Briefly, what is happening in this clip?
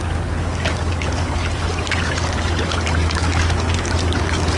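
Rhine river water lapping and splashing at the bank, full of small quick splashes, over a steady low drone.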